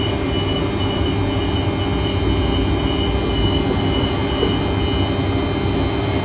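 Queensland Rail electric multiple unit standing at a platform with its steady electrical hum, under a rapid high beeping of about two beeps a second: the door-closing warning, which stops about five seconds in as the doors shut. A short loud hiss comes at the very end.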